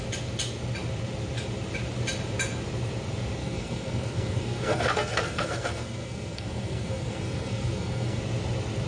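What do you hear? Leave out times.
Vegetables sizzling steadily in a pan over a gas burner.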